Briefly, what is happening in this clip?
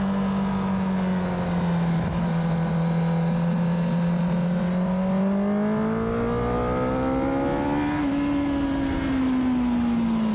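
2008 Honda CBR1000RR's inline-four engine at track speed, heard from on board over a rush of wind noise. Its pitch climbs under acceleration and steps at gear changes.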